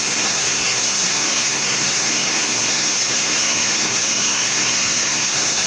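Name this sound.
blender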